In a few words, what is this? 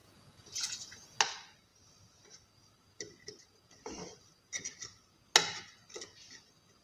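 pouring water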